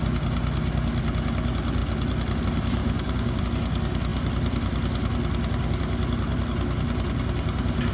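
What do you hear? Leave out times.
Engine of a tractor-mounted tube-well boring rig running steadily at an even speed as it drives the drilling.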